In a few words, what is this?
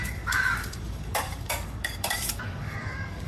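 spoon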